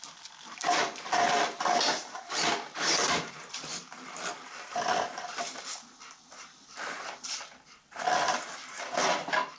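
A Panda Hobby Tetra micro RC crawler's electric motor and drivetrain whirring in a series of short throttle bursts as it climbs over rocks, its oversized tires scrabbling on the stone. The truck is geared high, so it is driven in jabs rather than a steady crawl.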